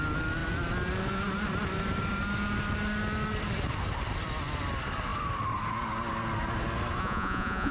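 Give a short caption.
Rotax Max Junior 125cc two-stroke kart engine at racing speed, its pitch climbing on the straights and falling back into the corners several times. Wind rushes on the onboard microphone underneath.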